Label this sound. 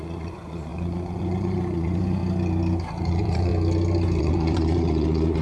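car engine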